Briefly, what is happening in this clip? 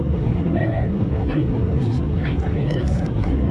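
Steady low rumble and hum of a passenger train, heard from inside the carriage, with faint voices over it.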